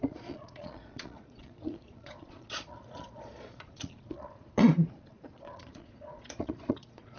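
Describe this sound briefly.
Two people eating adobo-braised chicken feet by hand: many short mouth clicks and smacks as they chew, suck and pull the skin off the bones.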